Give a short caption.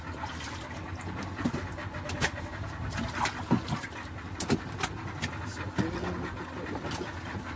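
Knocks, bumps and scrapes of a fish cooler and its lid being handled, over a steady low rumble.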